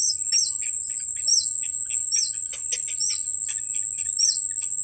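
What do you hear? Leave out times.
Bittern chicks begging in the nest.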